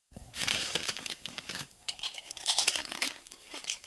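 Irregular crinkling and crunching noises, heard through the answering-machine recording at the start of a caller's message.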